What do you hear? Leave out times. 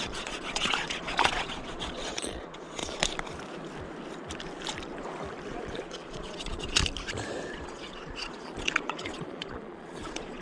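Knife cutting and scraping at a freshly caught tuna's gills to bleed it, with wet handling, splashing water and scattered small knocks throughout.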